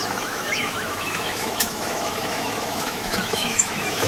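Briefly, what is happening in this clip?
Outdoor ambience.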